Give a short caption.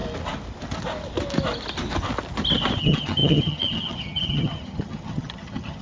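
A ridden horse's hoofbeats on a loose outdoor arena surface.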